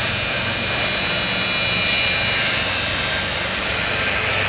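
Steady outdoor background: a low, constant hum under a thin, high, continuous insect buzz.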